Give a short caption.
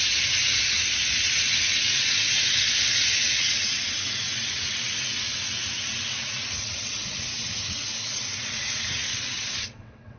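Air-powered bed liner spray gun spraying Raptor bed liner, laying down a light, sticky first texture coat: a loud, steady hiss of air and liner.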